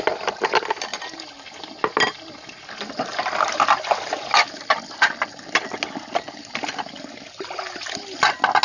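Water splashing and pouring, with many sharp clicks and knocks scattered throughout and two louder splashy stretches, one about halfway and one near the end.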